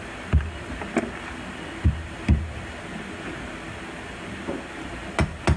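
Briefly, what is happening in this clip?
Six sharp knocks or clicks at uneven intervals, the last two close together and the loudest, over a steady background hum.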